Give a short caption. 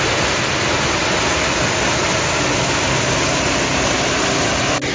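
Roar of the Brule River's Devil's Kettle waterfall running high.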